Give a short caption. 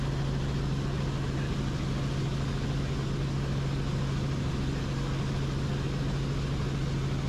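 Robinson R44 Clipper helicopter in flight, heard from onboard: the piston engine and rotors give a loud, steady drone with a strong low hum.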